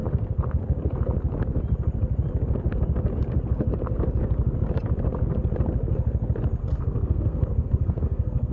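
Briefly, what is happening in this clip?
Motorcycle engine running at riding speed, with wind rushing over the microphone and scattered sharp knocks.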